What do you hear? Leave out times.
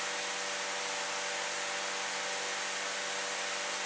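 Steady background hiss with a constant low electrical hum under it, unchanging throughout, with no distinct sounds on top.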